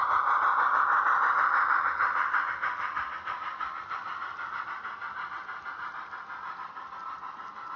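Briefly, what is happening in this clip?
S scale model train running on the layout's rails.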